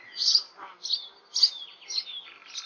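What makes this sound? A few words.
sparrow chick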